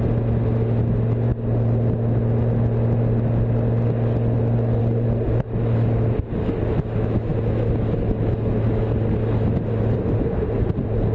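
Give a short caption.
Ford Focus RS Mk2's turbocharged five-cylinder engine heard through a full Milltek exhaust with a sports catalyst and no silencer, running at steady cruising revs. The note holds a nearly constant pitch.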